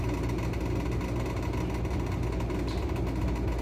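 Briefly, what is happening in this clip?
Steady low electrical hum and whir of a small running fan motor, unchanging throughout.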